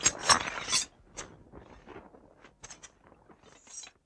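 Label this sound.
clicks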